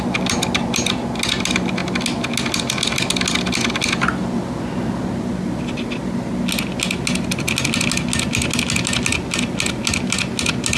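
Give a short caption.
Bare Outemu Blue clicky mechanical key switches, keycaps removed, pressed repeatedly close to the mic.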